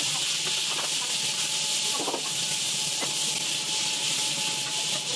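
Food sizzling in the hot rotating drum wok of an automatic stir-fry machine: a steady hiss with a faint steady machine whine under it and a few light clicks as the food is tossed.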